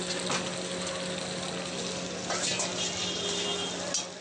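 Chicken pieces frying in hot oil in steel karahi woks over charcoal: a steady sizzle with a low hum beneath it. A few sharp metal clinks of utensils are heard, the loudest near the end.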